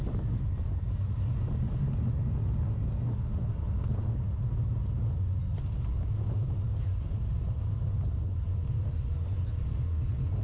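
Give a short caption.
Steady low rumble of riding a bicycle along a concrete path, picked up by the rider's own camera, with no break in its level.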